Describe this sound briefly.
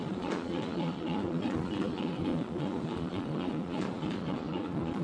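Small narrow-gauge steam locomotive moving slowly, with steam hissing and a fast rhythmic clicking and clanking.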